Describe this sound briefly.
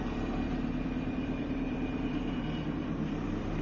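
JCB 3CX backhoe loader's diesel engine running steadily while the backhoe arm is worked, with about six sharp clanks scattered through.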